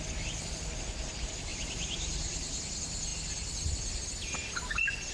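Woodland ambience: a faint, steady high insect whine with a few short bird chirps, a small cluster of them near the end.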